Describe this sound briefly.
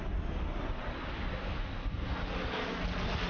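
An A-10 Thunderbolt II's twin turbofan jet engines and a piston-engine propeller warbird flying past together.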